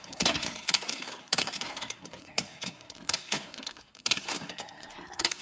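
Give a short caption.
Rapid, irregular mechanical clicking and clattering from a vintage arcade gun game.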